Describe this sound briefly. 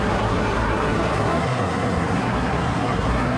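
Steady city street noise dominated by road traffic, an even rumble of passing vehicles.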